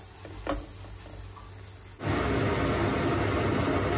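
Besan chilla batter being spread with a metal ladle on a hot oiled nonstick skillet: quiet at first, with one light scrape of the ladle about a second in. About halfway through, a steady loud hiss with a low rumble starts abruptly and holds to the end.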